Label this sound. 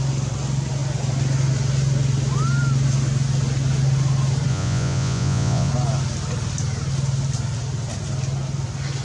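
engine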